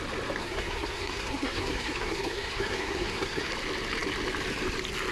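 Running water trickling steadily. A short louder sound comes near the end.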